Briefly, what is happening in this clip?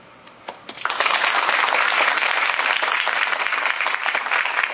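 Audience applauding.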